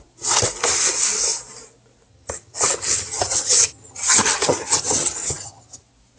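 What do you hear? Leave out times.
Fingers rubbing and scraping over a Funko Pop window box of cardboard and clear plastic as it is handled and turned, in about seven short scratchy bursts with quiet gaps between.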